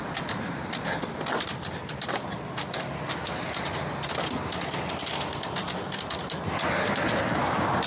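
Road traffic rumbling on the bridge road, with a car coming past that swells in noise about six and a half seconds in. Light irregular clicks and taps run throughout.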